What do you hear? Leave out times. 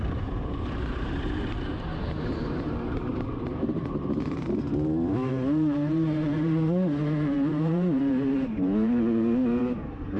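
Honda CR250 single-cylinder two-stroke motocross engine heard on board, revving up and dropping back over and over as the rider works the throttle.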